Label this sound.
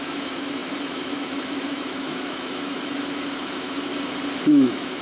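car engine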